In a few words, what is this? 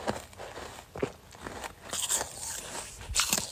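ice eating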